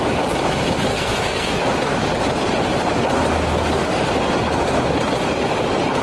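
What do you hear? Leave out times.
Passenger coaches of the Chattola Express, a Bangladesh Railway train, rolling past close by on the next track, their wheels clattering over the rail joints in a loud, steady run of noise.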